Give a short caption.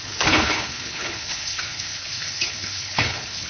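Steel ladle stirring and scraping thick chicken masala in a stainless steel pot, over a steady sizzle of frying.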